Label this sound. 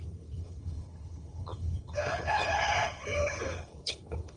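rooster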